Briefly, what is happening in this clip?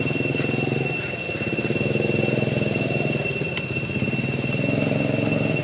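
Steady high-pitched insect drone throughout.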